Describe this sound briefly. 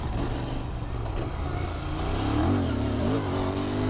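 Café-racer motorcycle engine heard from the saddle while riding: a steady note.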